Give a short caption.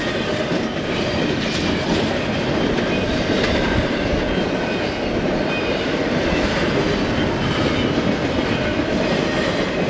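Freight train cars rolling steadily past, a constant rumble of wheels on rail with a light clickety-clack of wheels over the rail joints.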